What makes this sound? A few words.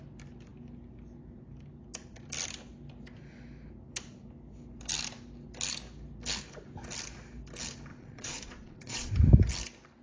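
ratchet driver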